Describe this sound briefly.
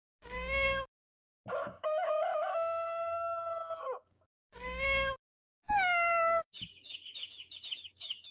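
Cat meows and a rooster crowing.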